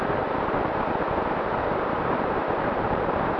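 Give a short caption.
Steady rush of airflow and propeller noise on the onboard camera of a Volantex Ranger RC plane in cruising flight, with a faint steady whine from its electric motor.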